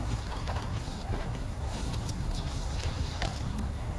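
Light splashing and lapping of shallow water, with scattered faint ticks and small splashes, over a steady low rumble.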